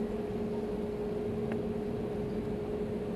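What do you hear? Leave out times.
Steady airliner cabin drone from the jet engines idling while the plane waits to take off, heard from inside the cabin: a constant hum with a lower tone that comes and goes.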